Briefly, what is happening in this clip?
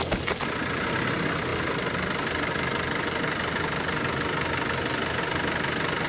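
Toyota Land Cruiser 40-series engine running steadily at low revs as the truck crawls over rough ground.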